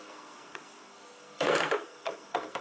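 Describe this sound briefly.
Plastic duck decoys hanging from a carabiner, knocking and clattering against each other and their decoy weights as they swing on their lines.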